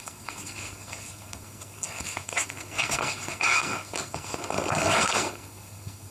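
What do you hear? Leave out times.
Pages of a spiral-bound sketchbook being turned and handled: paper rustling in three bursts, with a few sharp crackles of paper.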